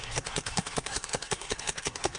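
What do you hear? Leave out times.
Rap4 T68 paintball marker fed from its hopper, fired rapidly.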